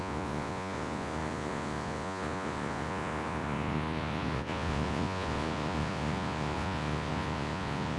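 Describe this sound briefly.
Steady rushing road noise.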